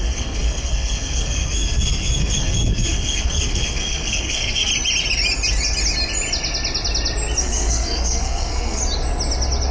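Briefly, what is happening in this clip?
Birds singing in short repeated phrases over a low distant hum.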